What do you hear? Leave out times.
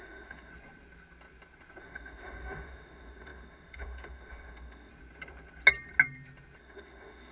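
Boat engine running steadily, a low rumble with a steady high tone, over wind and water noise.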